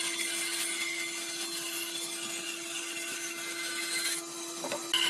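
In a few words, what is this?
bandsaw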